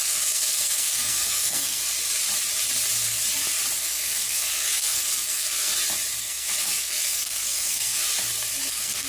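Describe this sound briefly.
Soy mixture sizzling as it fries in butter in a pot over high heat, stirred and scraped steadily with a silicone spatula.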